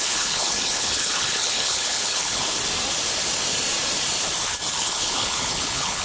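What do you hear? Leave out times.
Wet saw switched on and running with a steady whine.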